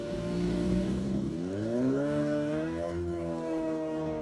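A vehicle engine running, its pitch climbing smoothly about one and a half seconds in and then holding higher as it accelerates.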